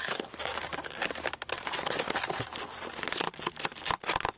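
Paperboard takeout chicken box rustling and crackling as it is handled, a dense run of sharp crinkles that grows louder and sharper near the end.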